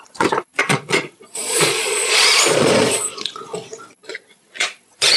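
A few sharp clicks and knocks, a scraping slide, then a cordless drill with a socket extension spinning the screw of a motorcycle lift stand, running steadily with a held pitch from a little past halfway.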